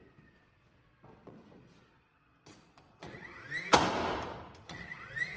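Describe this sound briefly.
DeWalt cordless framing nailer firing four nails into the truss lumber in two pairs.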